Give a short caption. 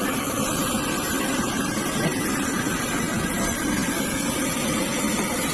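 A steady, even rushing noise with no distinct knocks or tones.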